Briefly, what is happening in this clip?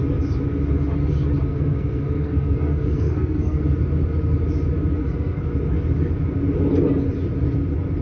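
Regional train running at speed, heard from inside the passenger cabin: a steady low rumble from the wheels and running gear, with a faint steady hum from the drive and occasional light clicks.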